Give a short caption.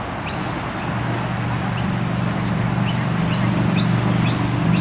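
Birds chirping over a steady rushing background.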